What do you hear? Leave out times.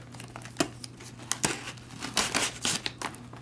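A foil-lined ration food pouch being cut open with a knife and handled.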